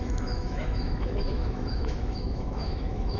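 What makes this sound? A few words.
chirp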